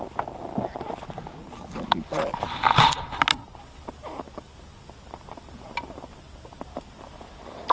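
Small handling noises as an angler unhooks and releases a trout over the side of a small boat: scattered rustles and light clicks, with one sharp click about three seconds in. It is nearly quiet for the second half.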